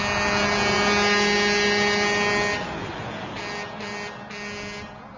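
Semi truck passing on a highway, its horn sounding a long steady blast for about three seconds over the rush of road and engine noise, then fading away.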